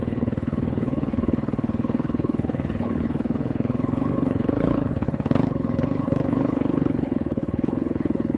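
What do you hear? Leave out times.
Dirt bike engines running steadily at trail speed, heard from the camera rider's own motorcycle.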